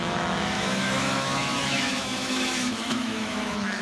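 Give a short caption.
Several race cars' engines running hard on an oval track, the pitch rising and falling again and again as the pack comes past and pulls away around the turns.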